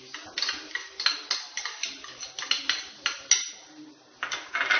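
A metal spoon tapping and scraping against small bowls as chopped onion is scooped out: many quick, irregular clinks, with a denser run of strikes near the end.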